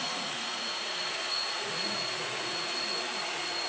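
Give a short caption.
RIDGID B-500 pipe beveling machine running.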